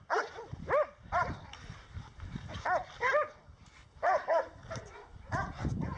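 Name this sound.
dog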